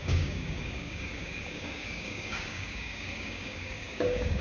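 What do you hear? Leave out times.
OTIS elevator car standing at a landing with its doors open.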